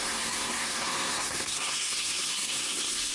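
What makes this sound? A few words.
water tap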